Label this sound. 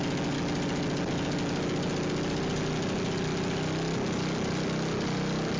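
chipper engine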